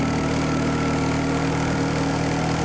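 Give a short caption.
Engine of the vehicle towing a sled through snow, running steadily.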